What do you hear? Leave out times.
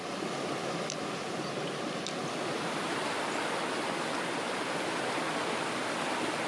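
Steady rush of flowing river water.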